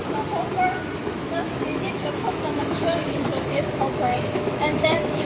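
Steady low machinery noise from packaging machines in a factory workshop, with indistinct voices talking in the background.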